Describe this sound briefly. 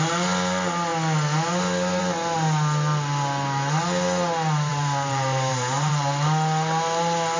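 Two-stroke chainsaw running at full throttle through a tree trunk in the felling back cut.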